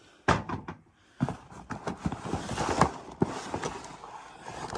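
Junk being rummaged through and shifted by hand: a couple of sharp knocks about half a second in, then a busy run of clunks, rattles and rustling as objects are moved and knocked together.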